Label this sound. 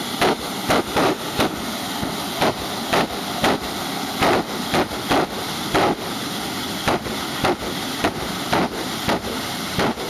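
jet engine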